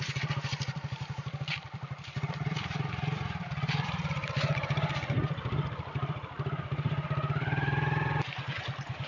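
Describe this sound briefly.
Single-cylinder four-stroke engine of a Hero Splendor commuter motorcycle running steadily with an even putter as the bike pulls away and rides slowly with two up.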